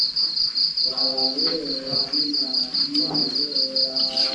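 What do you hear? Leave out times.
Crickets chirping in a fast, even pulse.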